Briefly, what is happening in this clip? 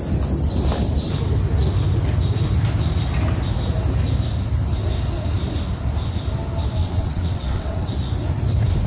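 Steady, high-pitched drone of insects.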